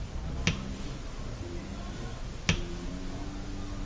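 Two small, sharp clicks about two seconds apart from hands at work on nail art: a metal dotting tool and long artificial nails ticking against nails or tools.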